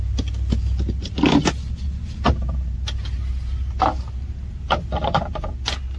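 Hard plastic RV leveling blocks clicking and knocking as they are handled and stacked onto one another: a scatter of short, sharp clacks over several seconds. A steady low hum runs underneath.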